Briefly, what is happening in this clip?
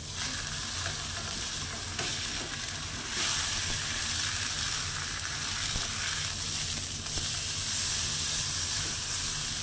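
Beef steak sizzling in a hot frying pan.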